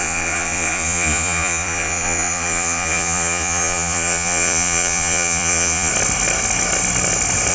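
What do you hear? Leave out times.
Refrigerant vacuum pump running steadily, evacuating an air conditioner's refrigerant lines through a manifold gauge set.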